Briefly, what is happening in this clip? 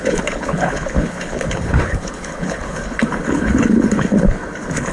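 Underwater sound picked up by a camera in its housing.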